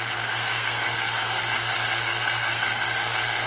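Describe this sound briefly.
Vacuum pump running with a steady hum as it draws a vacuum chamber down toward the controller's −98 kPa cut-off point.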